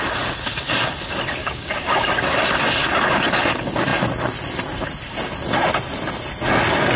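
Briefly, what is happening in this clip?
Electric arc welding on car bodywork: a steady hissing crackle.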